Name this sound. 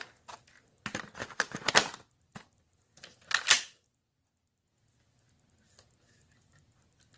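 toy gun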